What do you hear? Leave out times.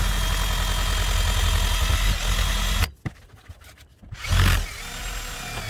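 Cordless drill spinning a rubber adhesive-eraser wheel against a truck's painted door panel, stripping off pinstripe decal.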